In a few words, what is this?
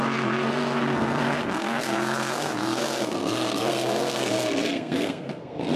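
hydroplane engine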